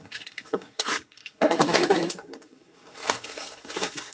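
A sealed cardboard trading card box being cut open with a box cutter and handled: a few light clicks, then a scraping rasp lasting almost a second about one and a half seconds in as the wrap is cut, followed by taps and rustles of the cardboard as the box is lifted and opened.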